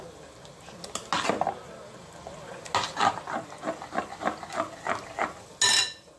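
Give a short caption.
A metal ladle stirring crêpe batter in a glass bowl, with irregular clinks and scrapes against the glass.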